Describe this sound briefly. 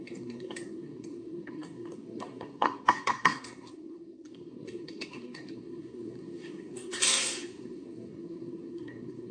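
Scattered clinks and knocks of a whisk and utensils against a glass mixing bowl and dishes.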